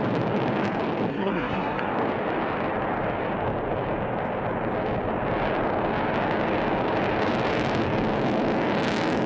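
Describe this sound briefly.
F-22 Raptor's twin Pratt & Whitney F119 turbofan jet engines roaring steadily overhead.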